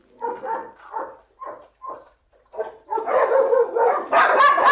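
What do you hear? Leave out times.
Dogs barking in bouts of quick, repeated barks, with two short lulls between the bouts.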